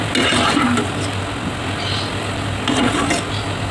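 A wire skimmer stirring and lifting beef meatballs out of a pot of simmering water, heard faintly, with a few light clicks and rustles about a third of a second in and again around three seconds in.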